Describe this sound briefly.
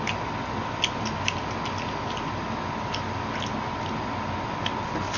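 A man chewing a mouthful of honey walnut shrimp with his mouth closed, heard as scattered faint clicks and wet mouth sounds over a steady background hiss and a thin steady high tone.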